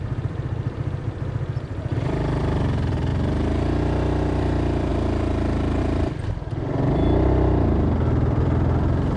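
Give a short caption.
Motorbike street traffic: a steady low rumble of engines.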